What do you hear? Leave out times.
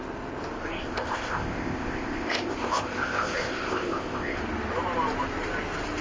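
Inside a city bus on the move: the engine note rises and falls as the bus accelerates, holds speed and slows, over road noise and small rattles.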